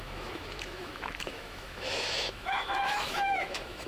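A rooster crowing once, a held call of about a second near two-thirds of the way in, over small clicks of eating and chewing.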